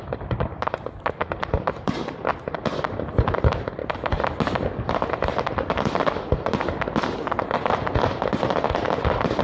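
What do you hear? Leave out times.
Aerial fireworks display: a dense, unbroken barrage of shell bursts and crackling effects, with many sharp bangs overlapping throughout.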